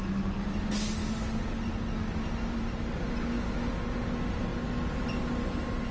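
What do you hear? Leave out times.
2004 Gillig Advantage transit bus heard from inside the passenger cabin while under way: its drivetrain hum rises and falls in pitch several times as the bus speeds up and slows, over steady road noise.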